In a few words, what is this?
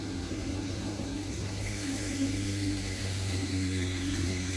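engine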